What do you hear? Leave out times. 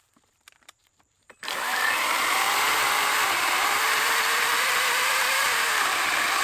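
Wild Badger Power 40-volt battery chainsaw cutting through a 12- to 14-inch log, its electric motor whine dipping and recovering in pitch as the chain bites into the wood.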